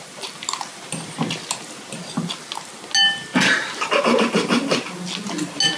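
Eating noises from a dish: repeated smacking and licking sounds, with the dish clinking and briefly ringing about three seconds in and again near six seconds.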